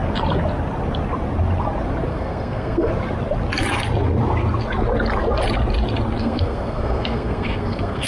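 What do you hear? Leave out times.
River current flowing and gurgling close to the microphone.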